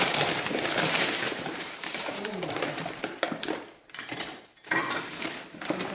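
Plastic bin bag and paper bag rustling and crinkling as they are pulled open and rummaged through, with glasses clinking among them.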